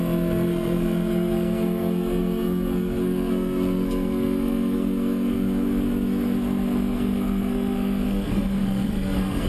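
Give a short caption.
A Hyundai Excel race car's four-cylinder engine, heard from inside the cabin, running hard under load.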